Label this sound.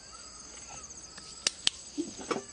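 mortar and pestle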